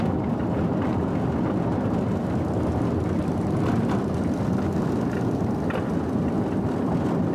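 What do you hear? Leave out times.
Home-built, wood-fired one-third-scale Shay steam locomotive on 12-inch gauge track, heard from the car it is pulling: a loud, steady running noise of the engine and rolling train.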